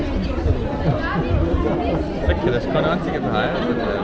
hallein, strautbrausswerfen
simone und david und alle
Hallein, Austria, 18 July